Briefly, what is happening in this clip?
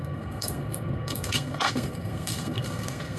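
Handling noises from a dismantled hair dryer's parts: light rattling and scraping of the heating element's coiled metal wire and plastic pieces.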